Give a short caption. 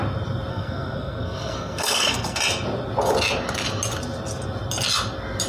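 Steel spoon scraping crushed garlic out of a stone mortar into a steel bowl.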